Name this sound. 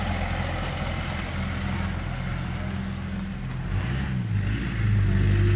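engine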